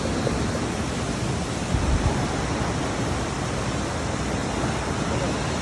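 Waterfall and mountain stream rushing over rocks: a steady, even rush of water.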